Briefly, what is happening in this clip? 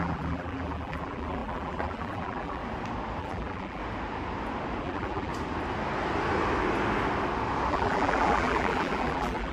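Road traffic: cars passing one after another, each swelling and fading away, over a steady low rumble of traffic.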